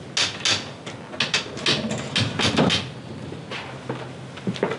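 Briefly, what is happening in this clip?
Rifles being handled on a wooden gun-cabinet rack.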